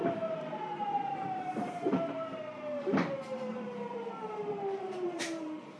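Hitachi GTO-thyristor VVVF inverter of a Fukuoka City Subway 2000 series train whining in several falling tones as the train slows, with a handful of sharp knocks from the wheels on the track. Near the end the gliding tones give way to a single steady note.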